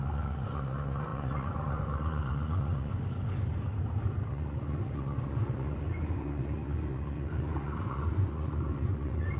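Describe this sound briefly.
Double-stack intermodal freight train rolling past: a steady low rumble of wheels and cars on the rails.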